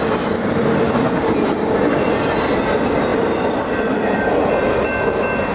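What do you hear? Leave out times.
Freight train of auto-rack cars rolling past, steel wheels running and squealing on the rails.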